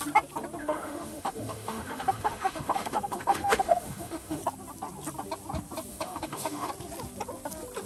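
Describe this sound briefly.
A flock of Freedom Ranger meat chickens clucking and chattering, many birds at once, with frequent overlapping calls and a few sharper, louder ones.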